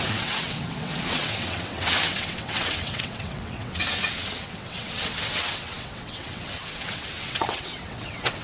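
A rake scratching through dry leaves and yard debris in repeated strokes, about one a second.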